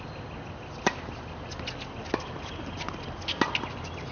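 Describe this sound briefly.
Tennis ball being struck by racquets and bouncing on a hard court during a rally. The hits are sharp pocks.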